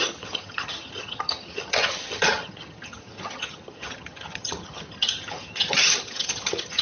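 Close-miked chewing of a forkful of chickpea curry and raw onion, with short crisp crunches at irregular intervals. Near the end, a fried puri is torn by hand.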